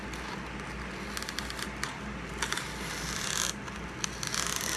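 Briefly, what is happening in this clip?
Chef's knife slicing lengthwise through a celery stalk on a cutting board: crisp crackling and tearing of the fibres.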